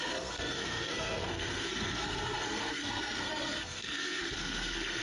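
Water running steadily from a tap and splashing over hands being washed; it stops abruptly near the end.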